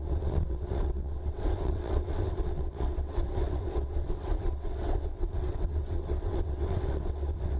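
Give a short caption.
Steady wind rush buffeting the microphone, mixed with tyre and drivetrain noise from a road bike ridden at race speed.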